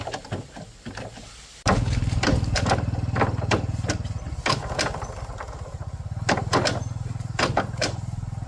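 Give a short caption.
Intermittent metal clicks, clinks and knocks of tools and parts being handled on a Honda underbone motorcycle's kick-start mechanism as it is taken apart. No engine is running.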